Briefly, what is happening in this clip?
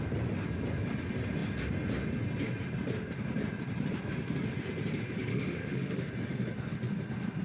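Freight wagons rolling past close by: a steady rumble of steel wheels on the rails, with scattered clicks from the wheels passing over the rail joints.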